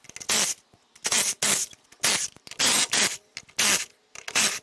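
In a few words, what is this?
ratchet wrench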